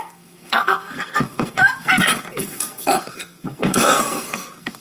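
A boy's wordless, disgusted noises from a spoonful of foul-tasting food: a run of short groans and gagging sounds, then a long breathy blast about four seconds in.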